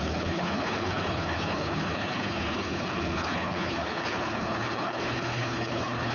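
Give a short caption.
Large diesel tractors working a silage clamp, driving up and back down the heap to spread and pack chopped forage.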